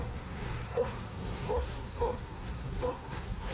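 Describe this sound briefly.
Steam locomotive pulling out with a train.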